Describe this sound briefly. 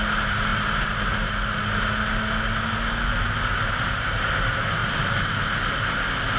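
Suzuki GSX-R 750's inline-four engine running at a steady cruise, its note drifting slowly up and down with the throttle, under a heavy steady rush of wind on the microphone.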